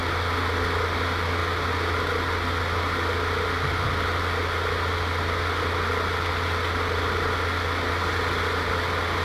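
A steady mechanical hum with a low drone and a faint higher tone, over an even hiss, unchanging throughout.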